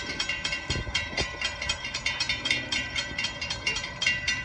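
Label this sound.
crossing bell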